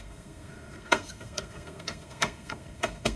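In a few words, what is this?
screwdriver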